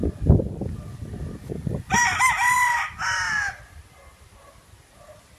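A Kelso gamecock crowing once, about two seconds in: a cock-a-doodle-doo of about a second and a half, with a short break before its last note. Before it come low rumbling knocks and one sharp thump about half a second in.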